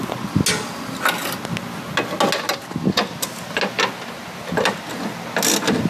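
Socket ratchet tightening the gear-oil fill bolt on a walk-behind trencher's gearbox: short bursts of ratchet clicking at irregular intervals, with pauses between strokes.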